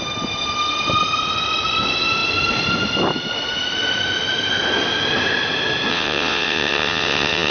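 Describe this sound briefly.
Keikyu N1000 series train pulling away, its Siemens IGBT inverter and traction motors whining.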